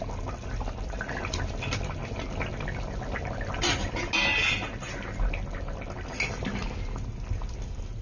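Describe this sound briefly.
Metal utensil clinking and scraping against a cooking pot a handful of times as fried rui fish pieces go into the curry.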